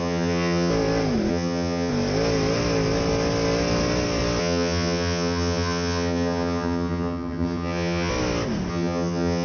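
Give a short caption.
A B-Mod dirt-track race car's V8 engine, heard from inside the cockpit at racing speed.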